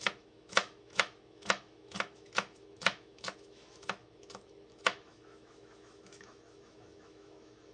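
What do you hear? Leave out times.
Chef's knife chopping a jalapeño pepper on a plastic cutting board.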